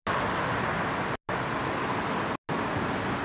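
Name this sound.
background noise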